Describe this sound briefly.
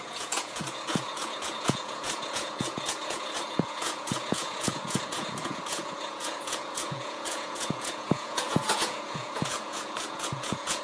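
Stick (shielded metal arc) welding.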